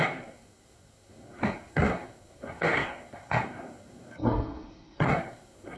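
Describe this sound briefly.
Handboard, a small skateboard ridden with the hands, popped and landed on a hard worktop and a wooden table.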